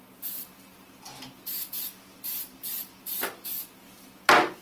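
WD-40 aerosol can sprayed in about seven short, hissing spritzes into an opened laser printer to free up its jamming paper path. A single loud knock comes near the end.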